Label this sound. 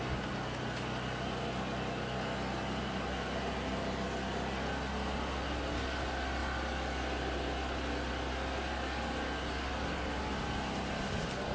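leaf blower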